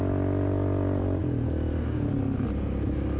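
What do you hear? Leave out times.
Yamaha Grizzly 400 ATV's engine running on a dirt trail.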